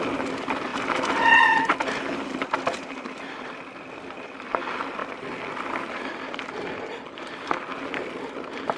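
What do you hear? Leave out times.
Mountain bike riding fast over a dirt singletrack trail: a steady rush of tyre and riding noise, with many small clicks and rattles from the bike over bumps.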